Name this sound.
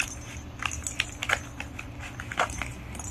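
bell ball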